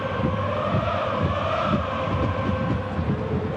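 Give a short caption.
A crowd of spectators chanting together in long, slowly wavering notes over a steady low rumble and clatter.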